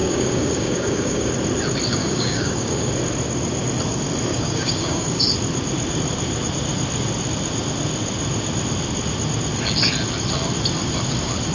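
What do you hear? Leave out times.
Crickets chirping in a steady, high-pitched night chorus, with a few brief, lower chirps standing out now and then.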